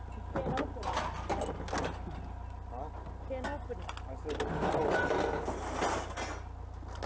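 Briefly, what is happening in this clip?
Scrap metal being unloaded and thrown onto a scrapyard pile: repeated clanks, knocks and rattles.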